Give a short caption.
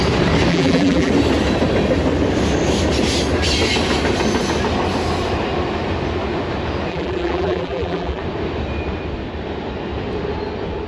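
Freight train of covered hopper cars rolling past on the rails.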